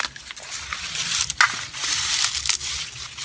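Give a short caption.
A knife cutting into the tough root base of a gerbera clump.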